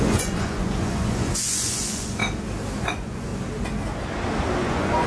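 Coffee-shop sounds: a short hiss of steam from an espresso machine about one and a half seconds in, and a few light clinks of cups and glassware over a steady low background hum.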